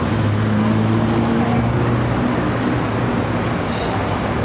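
City street traffic noise. A vehicle engine hums steadily for the first three seconds or so.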